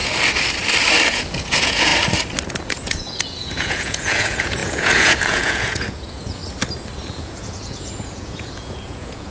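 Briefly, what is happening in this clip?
Dry leaves and twigs crunching and crumpling.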